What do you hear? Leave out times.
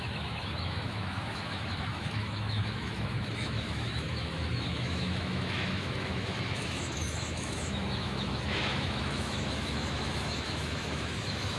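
Outdoor park ambience.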